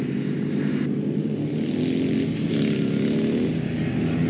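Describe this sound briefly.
Several motorcycle engines running hard, a lone motorcycle chased by sidecar motorcycles, their pitch rising and falling as they rev.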